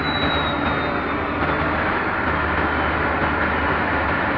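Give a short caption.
Heavy rotator tow truck's diesel engine running steadily to power the boom and winch as it lifts a car.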